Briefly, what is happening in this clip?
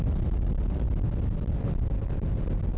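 Wind roaring on the microphone while riding a Yamaha Aerox 155 scooter, its single-cylinder engine running steadily underneath.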